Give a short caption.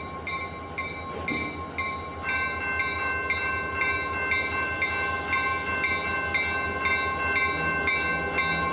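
EMD diesel freight locomotives with two-stroke engines approach, the low engine drone growing steadily louder.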